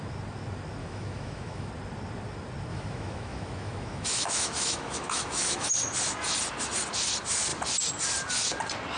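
A hand balloon pump worked in quick strokes, about three or four a second, for some four and a half seconds from about halfway in, with a couple of short high squeaks among the strokes. Before that there is only a low steady hum.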